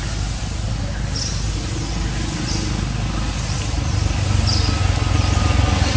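Outdoor ambience: a steady low rumble, a little stronger in the second half, with faint high chirps repeating every second or so. The sound cuts out completely for about half a second near the end.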